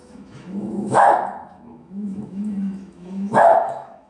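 Boston Terrier giving low growls broken by two sharp barks, about a second in and near the end: alarm barking at a shark-shaped pool float it is afraid of.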